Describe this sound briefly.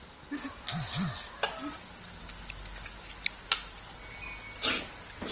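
Scattered light clicks and scrapes of a spoon and a wooden spatula against a steel wok of fried rice.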